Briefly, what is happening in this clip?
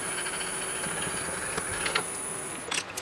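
A wood lathe spins an elm burl and resin pepper-mill blank while a long bit bores out its centre.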